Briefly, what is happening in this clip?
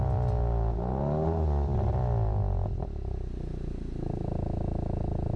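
2017 VW MK7 GTI's turbocharged 2.0-litre four-cylinder through an Invidia Q300 cat-back exhaust, heard at the tailpipe as the car slows.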